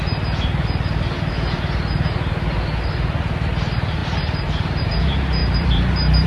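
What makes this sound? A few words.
vehicle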